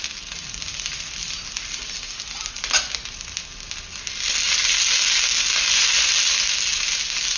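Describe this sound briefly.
Food sizzling and frying on a hot teppanyaki griddle as a steady hiss.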